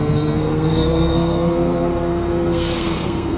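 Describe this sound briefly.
A motor vehicle engine runs and slowly rises in pitch as it pulls away.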